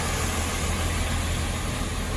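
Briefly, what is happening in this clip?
GWR Class 165 diesel multiple unit arriving and slowing at the platform.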